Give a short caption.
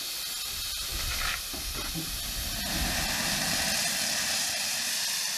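Steam hissing hard as it blows out from beneath the front of a 1914 Stanley 812 Mountain Wagon steam car.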